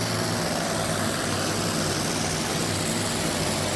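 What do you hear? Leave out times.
Diesel engine of a truck-pulling truck running at full power under heavy load as it drags a weight-transfer sled, a loud steady drone that holds one pitch throughout.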